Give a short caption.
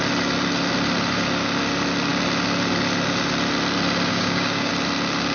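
Electric sewing machine running steadily, stitching hand-guided embroidery into cap fabric, its motor humming without pause.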